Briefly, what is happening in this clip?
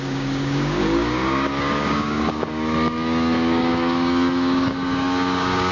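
Yamaha 70 hp two-stroke outboard running at high revs, pushing the boat at speed.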